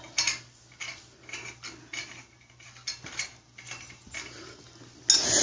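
Light, scattered clicks and taps of small metal screws being handled and fitted into a plastic Christmas tree stand, metal knocking on plastic. Near the end a louder rush of noise comes in.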